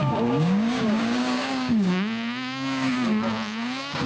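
BMW 3 Series Compact rally car's engine revving hard at full throttle, its pitch climbing and dropping back sharply about three times at the gear changes.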